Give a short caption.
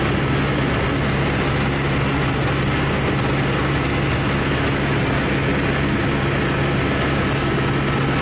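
Light aircraft's engine and propeller running at a steady cruise, a loud unbroken drone with a low hum, heard from a camera on board the aircraft in flight.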